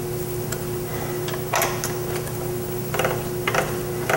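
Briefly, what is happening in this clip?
Metal clicks from an Allen-key tool turning a bolt back into a motorcycle's rearset bracket.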